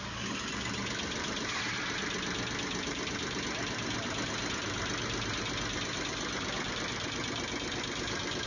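CR708 common rail diesel injector test bench running, its drive motor turning the high-pressure pump steadily. A hiss sets in suddenly about one and a half seconds in, then a fast, even ticking of the injector firing carries on over the machine's running.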